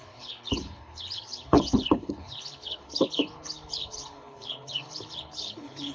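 Small birds chirping continuously, several quick chirps a second. A few knocks cut in, the loudest a quick cluster of three or four about one and a half seconds in.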